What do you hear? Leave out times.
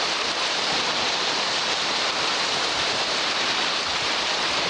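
Small sea waves breaking along the shore and washing over rocks at the water's edge, a steady surf wash with no single loud crash standing out.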